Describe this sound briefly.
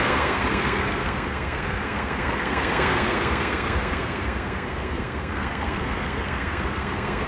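Small sea waves washing and breaking over shoreline rocks.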